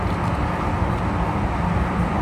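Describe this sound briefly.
Steady running noise heard inside the carriage of an MTR M-Train electric multiple unit travelling through an underground tunnel. It is a dense, even rumble of wheels on rail and traction equipment, holding a constant level with no marked speeding up or braking.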